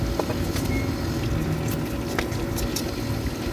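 Pork pieces frying in oil in a wok: a steady sizzle with a few faint pops.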